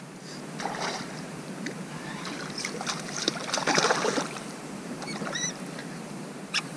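Hooked fish splashing and thrashing at the surface of a calm lake as it is played in on a rod, in several bursts with the biggest splash about four seconds in. A short high chirp follows a little later.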